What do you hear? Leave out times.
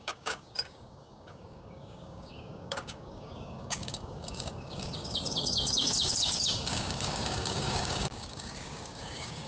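Clicks and clinks of a hand coffee grinder's metal parts being handled, and coffee beans rattling as they are poured into its hopper, with birds chirping in the background.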